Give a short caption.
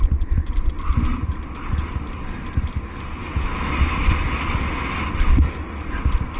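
Mountain bike rolling fast down a dirt singletrack, heard from a bike-mounted or helmet-mounted action camera.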